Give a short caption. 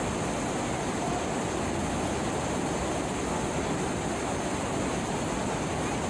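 Whitewater river rapids rushing over boulders: a loud, steady wash of water noise.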